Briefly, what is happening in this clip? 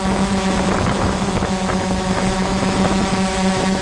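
DJI F550 hexacopter's six motors and propellers spinning up and lifting off.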